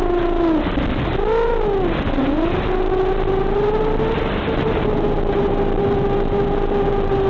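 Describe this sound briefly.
FPV plane's electric motor and 7-inch propeller running at a steady pitch.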